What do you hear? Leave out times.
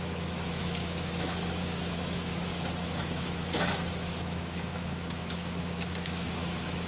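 SANY SY235C excavator harvester's diesel engine running steadily as its SP 761LF harvesting head works pine.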